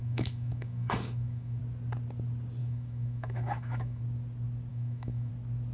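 Plastic phone case being pried off an iPhone: two sharp snapping clicks about a half and one seconds in, then a short rustle of handling around the middle. A steady low hum runs underneath.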